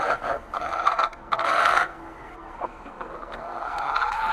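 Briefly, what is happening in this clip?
Chickens clucking and calling in a long run of short calls.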